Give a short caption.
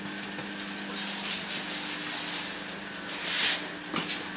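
A floor mop's cloth swishes and scrapes across wooden floorboards as it is pushed and pulled with a puppy hanging on to it.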